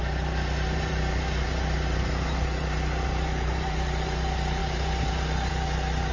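Engine of a walk-behind power weeder running steadily while its rotary tines till stubble soil, a constant unchanging hum.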